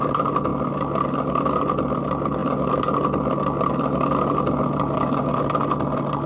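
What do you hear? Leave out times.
Stepper motor driving a 3D-printed reduction gear at 45 rpm: a steady mechanical whine with a light gear-tooth rattle and a bit of vibration.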